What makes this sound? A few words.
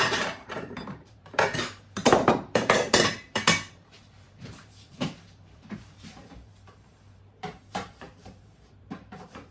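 pots and utensils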